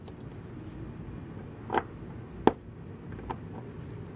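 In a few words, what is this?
flex connector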